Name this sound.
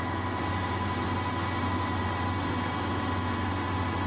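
lathe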